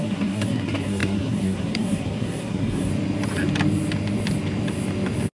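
Steady low background hum with scattered light clicks and rustles as a tow mirror's wiring harness is fed through the door and its plastic wrap is handled.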